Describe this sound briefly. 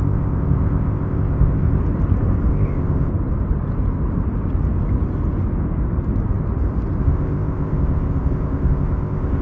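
Steady low rumble of outdoor background noise, unchanging in level, with faint scattered ticks above it.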